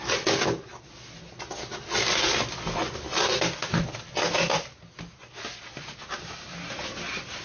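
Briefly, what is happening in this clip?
Cardboard packaging being torn open and handled: rustling, scraping and sharp taps of an Amazon cardboard mailer and a phone box on a table.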